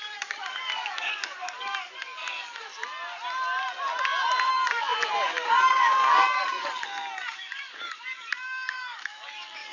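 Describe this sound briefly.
Sideline spectators and young players shouting and calling out over one another during play, in many overlapping high voices.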